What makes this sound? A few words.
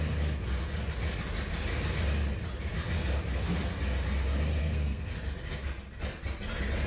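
car engine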